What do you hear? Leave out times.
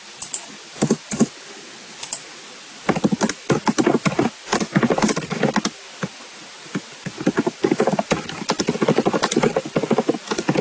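Typing on a computer keyboard. A few scattered keystrokes come first.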